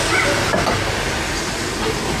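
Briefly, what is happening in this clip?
Wooden chopsticks stirring flour in a large enamel basin as bok choy juice is poured in for dumpling dough.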